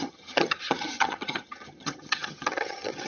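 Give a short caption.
Plastic Breyer model horse being handled and moved across a hard surface.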